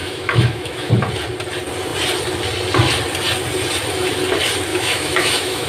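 Plastic spatula stirring chopped tomatoes and capsicum in a non-stick frying pan, the vegetables sizzling steadily, with a few knocks of the spatula against the pan.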